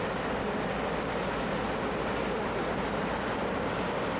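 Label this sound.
ocean surf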